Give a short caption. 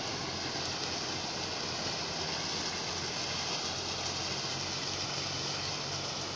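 Sugarcane harvester and cane truck running together at steady engine speed while the harvester's elevator loads cut cane into the truck's trailer, a constant mechanical drone with a steady hiss over it.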